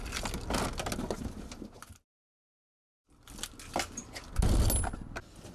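Rustling and handling noises from clothing, which cut out entirely for about a second, then a cluster of heavy thumps and a single sharp knock.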